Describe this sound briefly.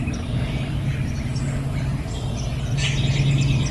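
Wild songbirds chirping and trilling over and over, a busy mix of short calls, above a steady low hum.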